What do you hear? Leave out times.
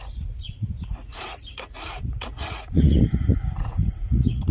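Chainsaw chain being sharpened by hand with a round file in a file guide: a series of rasping file strokes on the cutter teeth, broken by short handling noises as the chain is pulled along the bar to the next tooth.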